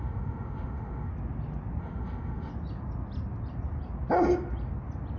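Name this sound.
dog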